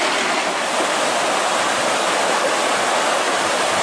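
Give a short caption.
Steady rush of a shallow mountain stream running over rocks.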